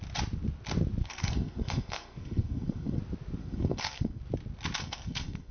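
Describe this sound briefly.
A plastic 3x3 Rubik's cube clacking as its layers are turned fast in a speedsolve, in quick runs of clicks with short pauses between them.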